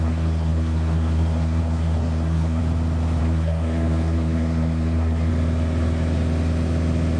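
A light aircraft's engine droning at a steady pitch in cruise flight, heard from inside the cockpit.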